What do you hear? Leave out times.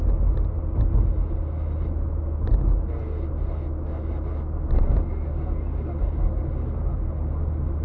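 Road and engine noise heard inside a car's cabin while driving.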